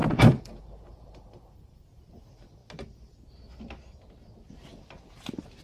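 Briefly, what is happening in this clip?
Wooden double doors of a 1957 Saba Schauinsland TV console cabinet being pulled open.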